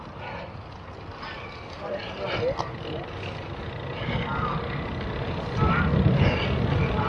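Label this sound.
ambient noise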